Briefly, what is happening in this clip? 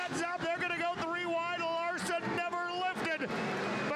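A pack of dirt-track stock cars racing, several V8 engines revving up and down together as the cars go through the turns and past.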